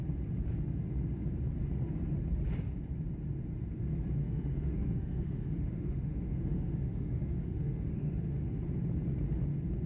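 Airliner cabin noise during the takeoff roll: jet engines at takeoff power and the wheels rumbling over the runway, a loud steady low rumble. A single brief click about two and a half seconds in.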